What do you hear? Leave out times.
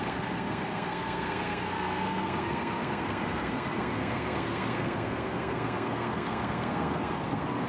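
Race kart engine heard from the driver's seat, running hard through a lap.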